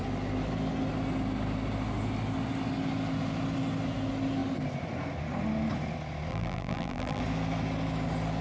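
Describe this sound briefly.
JCB backhoe loader's diesel engine running steadily under load as the front bucket pushes loose soil.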